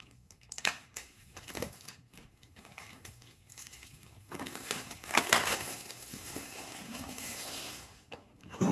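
Clear plastic shrink-wrap being torn and peeled off a laptop box, crinkling in bursts, loudest about five seconds in. Near the end comes a short squeak that falls steeply in pitch.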